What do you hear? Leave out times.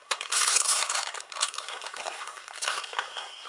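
Crinkling and rustling of plastic packaging being handled, with many small clicks and taps.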